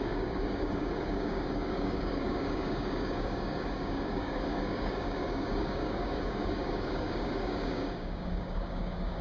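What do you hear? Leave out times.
Steady wind rushing over the microphone on an open ship's deck, with a low rumble underneath.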